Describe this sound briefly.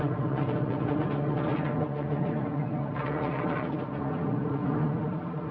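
River assault boat engines running with a steady drone as the boat moves upriver and puts troops ashore.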